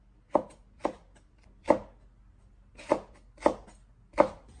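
Chinese cleaver chopping a green pepper into thick strips on a bamboo cutting board: about six separate knife strikes, unevenly spaced, roughly half a second to a second apart.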